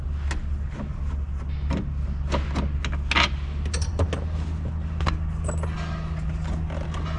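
Irregular clicks, taps and knocks of a screwdriver and plastic trim being handled at a Jeep TJ's steering column while the lower panel and column covers are taken off, the sharpest knock about three and a half seconds in, over a steady low hum.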